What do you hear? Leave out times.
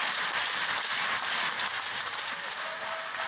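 A large crowd applauding, with many separate claps standing out.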